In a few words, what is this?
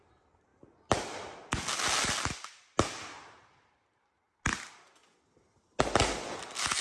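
fireworks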